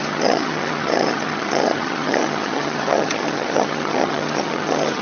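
Kitten purring close to the microphone, a steady purr that swells and fades about one and a half times a second.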